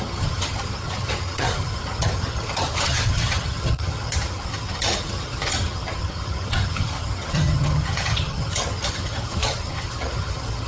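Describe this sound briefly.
Irregular clicks and taps of 14-gauge THHN copper wire being wound around a steel beam by hand.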